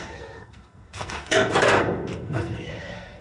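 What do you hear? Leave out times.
Metal clanks and knocks from a hand tool being worked against the bare steel floor panels of a car shell, scattered and irregular.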